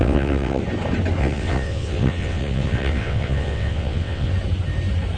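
Heavy diesel engines of a hydraulic excavator and a loaded dump truck running steadily with a low hum, with a crackly rumble over it.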